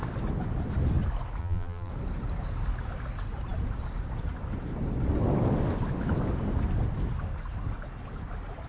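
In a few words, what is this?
wind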